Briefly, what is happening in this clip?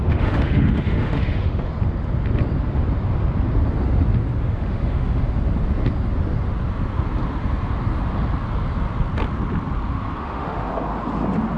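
Wind rumbling on the microphone of a moving bicycle, over city road traffic.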